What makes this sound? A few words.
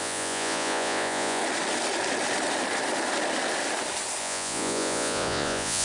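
skiing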